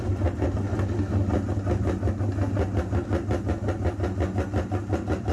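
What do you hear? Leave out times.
Electric meat grinder running steadily under load, its auger crushing sticks of chalk and forcing the powder through the cutting plate, with a low motor hum and a rapid, even churning pulse.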